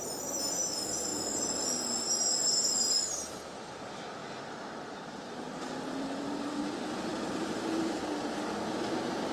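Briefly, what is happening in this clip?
Street traffic passing.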